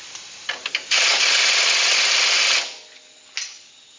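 Pneumatic air ratchet running for about a second and a half, tightening a bolt on a disc-brake caliper bracket. A few clicks of the tool come before it and one more after.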